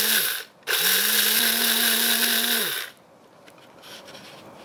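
Small electric blade spice grinder cracking rice grains, run in short pulses. The motor winds down about half a second in, starts again and runs for about two seconds, then stops.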